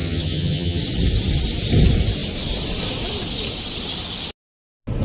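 A dense flock of birds chattering in roadside trees, a steady mass of chirps, with a low rumble about two seconds in and a short break of silence near the end.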